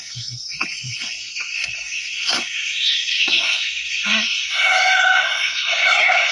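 Steady insect chorus, with rustling and crackling as a woven mat is spread over dry palm fronds. From about four and a half seconds in, a run of short rising-and-falling calls repeats about twice a second.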